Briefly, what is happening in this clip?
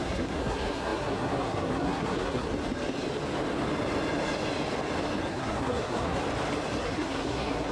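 Freight train of autorack cars rolling past close by: a steady rumble of wheels on rail with the clack of wheels over rail joints.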